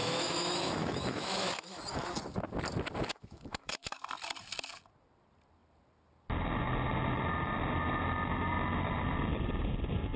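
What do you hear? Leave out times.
A prototype battle quadcopter's motors and propellers whir, close up, with rushing air over its onboard camera as it flies fast.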